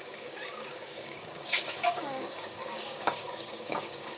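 Steel ladle stirring dried fish and masala in an iron kadai, scraping and clinking sharply against the pan four or so times over a steady sizzle of frying.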